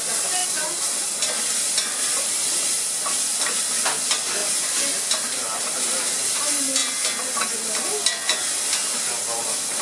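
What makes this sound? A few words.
frying onions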